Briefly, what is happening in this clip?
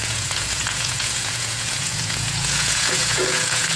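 Chopped onion and green chillies sizzling in hot oil in a frying pan as they sauté, stirred with a wooden spatula.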